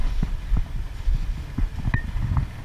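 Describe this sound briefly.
Spinning reel being cranked on a light trout rod, a low mechanical grinding mixed with handling rumble.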